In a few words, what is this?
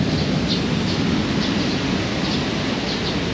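bird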